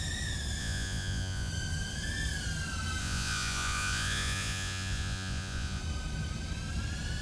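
Small 2-inch FPV drone's brushless motors and propellers whining in flight, a high pitch that wavers with throttle. About three and a half seconds in it gets louder and dips lower before settling back up.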